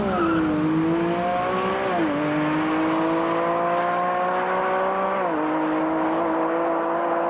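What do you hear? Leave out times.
2023 Porsche 718 Cayman GT4 RS's 4.0-litre naturally aspirated flat-six accelerating hard away from the listener, its pitch climbing through each gear and dropping at three quick upshifts of the PDK dual-clutch gearbox, growing more distant.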